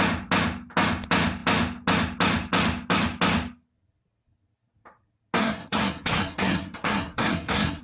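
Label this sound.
hammer tapping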